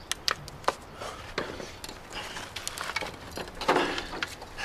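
Loose rock and gravel clicking and scraping under hands and boots as a person clambers down into a narrow rocky opening: scattered small knocks, with a louder scrape about four seconds in.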